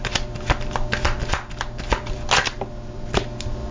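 A tarot deck being shuffled by hand: a quick, irregular run of card clicks and flutters that thins to a few single clicks near the end.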